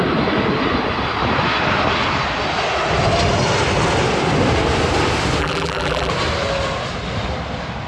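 Boeing 747 freighter's four jet engines passing low overhead on landing approach: a loud rushing jet noise with a faint whine that slides down in pitch. Loudest about three and a half to four and a half seconds in, then fading away over the last two seconds.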